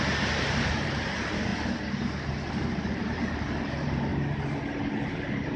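Steady drone of a Ro-Ro passenger ship's machinery, with several held low hum tones over a noisy rush. A brief click comes about five and a half seconds in.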